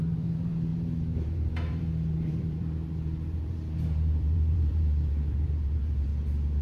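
A machine's steady low hum, with a couple of faint clicks; it swells slightly about four seconds in.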